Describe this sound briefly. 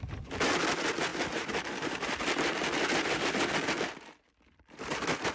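Rocks rattling in a plastic laundry-detergent jug, shaken hard in rapid back-and-forth strokes.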